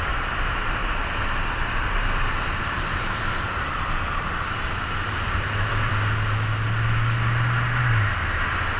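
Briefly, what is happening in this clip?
A steady rush of road traffic from a multi-lane road alongside, mixed with wind on a bike-helmet camera while cycling.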